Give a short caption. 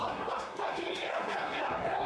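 Wrestlers' bodies slamming onto a wrestling ring's mat: about four heavy, booming thuds with a reverberant tail.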